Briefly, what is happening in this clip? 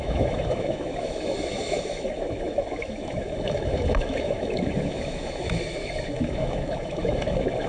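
Muffled underwater rush picked up through a camera housing on a scuba dive.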